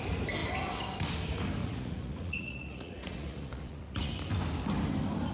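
Volleyballs being hit and bouncing in a large, echoing sports hall: sharp smacks about half a second in and twice near the end, with a few short high squeaks and distant chatter between.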